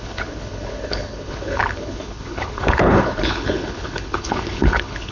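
Close-miked drinking and eating: swallowing gulps and soft chewing clicks, with a sharp thud about three seconds in, the loudest sound, and a smaller one near the end.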